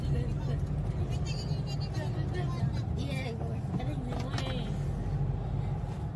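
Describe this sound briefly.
Steady low road and engine rumble inside the cabin of a moving Nissan Navara pickup, with faint voices talking in the background.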